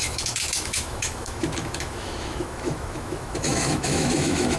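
Utility knife blade scoring and scraping along loose wood veneer, a dense rasping that starts about three and a half seconds in, after a few sharp clicks and knocks in the first second or so.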